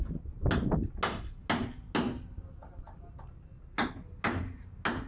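Hammer blows on a chisel against the sheet-steel roof of a Maruti Omni van, cutting the roof away. Sharp metallic strikes with a short ring: four about half a second apart, a pause of nearly two seconds, then three more.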